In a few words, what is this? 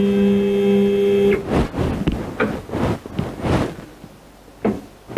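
stepper motor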